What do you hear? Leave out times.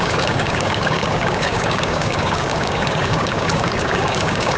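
River water flowing in a steady rush.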